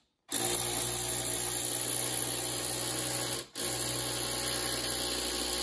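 Electric drill with a long drill bit boring into the bedroom wall, running at a steady speed, stopping briefly about three and a half seconds in, then running again.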